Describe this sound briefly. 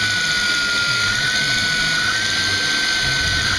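Cordless drill boring a hole through a fibreglass boat deck.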